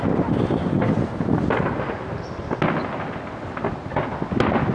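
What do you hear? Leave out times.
Aerial firework shells bursting overhead.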